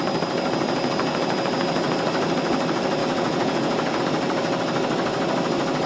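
Roller coaster train rattling along its track: a fast, even mechanical clatter at a steady level that cuts in abruptly.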